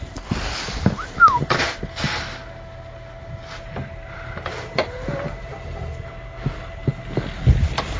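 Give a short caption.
Irregular knocks, rattles and clatter from a wooden shed door and a wire-mesh gate being handled among footsteps in snow.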